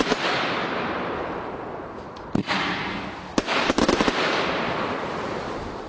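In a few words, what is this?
firework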